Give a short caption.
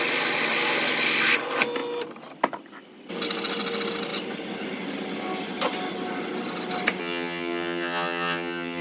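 Benchtop drill press running, its bit cutting through a steel plate.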